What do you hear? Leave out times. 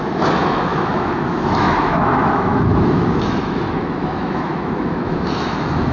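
Ice hockey rink ambience during play: a steady wash of noise broken by about four sharp knocks, from sticks, puck and boards.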